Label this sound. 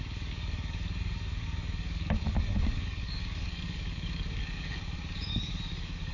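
motorcycle engine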